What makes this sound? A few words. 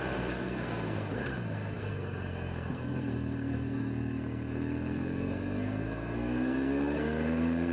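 motorcycle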